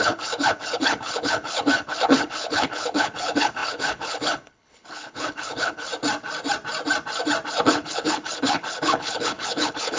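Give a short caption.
Mini hacksaw cutting a metal eccentric strap in half.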